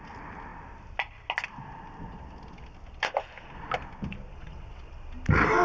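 Sharp metallic cracks of aluminium beer cans being punched and popped open for shotgunning, about six of them over a few seconds, some in quick pairs. Near the end, a loud held sound with a wavering pitch comes in.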